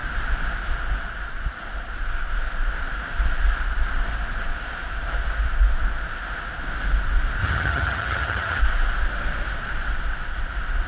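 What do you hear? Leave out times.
Wind buffeting a helmet-mounted camera's microphone as a skier slides down a groomed slope, in gusty low rumbles over a steady hiss of skis on packed snow.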